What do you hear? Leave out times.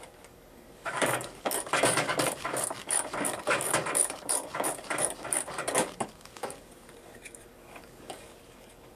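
Hand ratchet clicking as a 5/16 screw is backed out of a front-load washer's drain-pump mounting arm.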